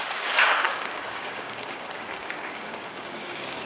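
Starting gun fired for a sprint start: a loud crack that rings out, followed about half a second later by a second, shorter burst. A steady, lower background runs on after it.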